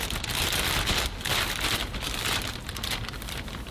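Plastic zip-top bag crinkling and rustling as it is pulled open and a fish fillet is handled inside it, busiest in the first two and a half seconds and then quieter.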